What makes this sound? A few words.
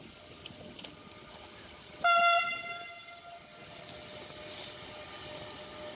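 train horn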